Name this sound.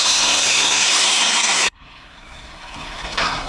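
power saw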